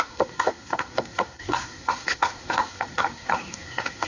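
Steel cleaver chopping garlic on a wooden chopping block: a fast, steady run of sharp knocks, about four a second.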